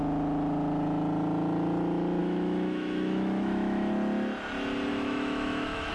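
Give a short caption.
Vauxhall Omega's 3.2-litre 24-valve Y32SE V6 running under way, heard close to its K&N air intake, with a custom exhaust. The engine note climbs and falls several times.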